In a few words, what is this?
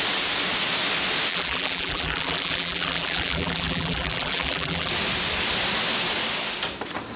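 rain and wind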